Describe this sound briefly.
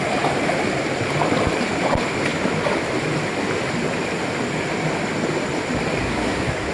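Steady rush of a shallow rainforest stream, with a few sharp splashes or knocks from people wading through it.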